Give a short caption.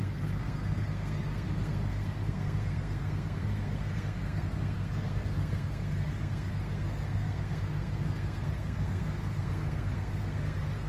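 A large wellboat's diesel machinery runs with a steady low drone as the vessel manoeuvres off its berth.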